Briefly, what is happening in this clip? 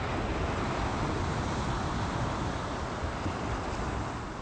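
Sea waves breaking and washing up a shingle beach.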